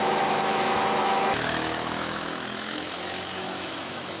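A motor running steadily with a high held whine. About one and a half seconds in, it cuts to a lower, steadier engine hum with outdoor noise.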